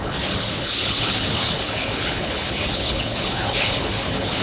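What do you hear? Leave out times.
Diesel locomotive's engine running with a low, steady hum as it rolls slowly in.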